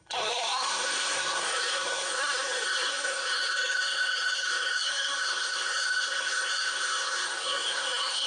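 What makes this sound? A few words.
band saw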